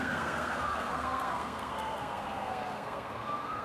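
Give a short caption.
Fire truck pulling out with its diesel engine running, its siren first sweeping up loudly.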